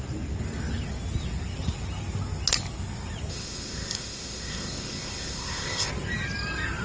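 Columbia RE102 folding knife's blade snapping open and locking: one sharp metallic double click about two and a half seconds in.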